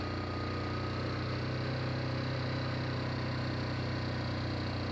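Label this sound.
engine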